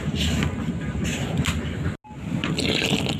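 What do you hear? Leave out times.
Hand rubbing and working through dry rice flour in a bowl.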